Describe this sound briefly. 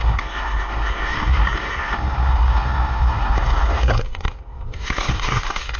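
Onboard sound of a race car running flat out, a steady rumble with scattered clicks.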